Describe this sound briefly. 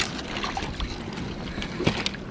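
Water splashing and dripping as a smallmouth bass is scooped into a landing net beside a float tube.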